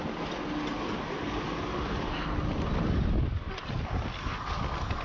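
Skis sliding over packed snow, slowing down, with wind rushing on the action camera's microphone.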